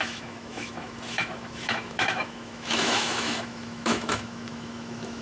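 A knife and bowl knocking and clinking as chopped herbs are scraped off a cutting board into a bowl: several light, separate clicks and taps, with a short scrape about two and a half seconds in. A low steady hum runs underneath.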